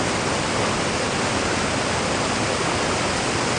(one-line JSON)
{"title": "ERM fieldwork -mine water pump outlet", "date": "2010-07-04 15:57:00", "description": "water pumped out from an oil shale mine 70+ meters below", "latitude": "59.18", "longitude": "27.32", "timezone": "Europe/Tallinn"}